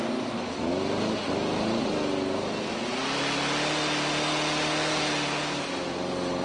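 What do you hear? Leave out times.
Car engine revved hard over and over, its pitch rising and falling, as the wheels spin without traction in mud.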